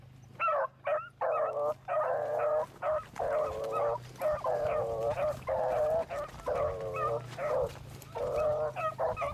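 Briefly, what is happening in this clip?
Beagles baying while trailing a rabbit: quick strings of short chop barks, two short pauses.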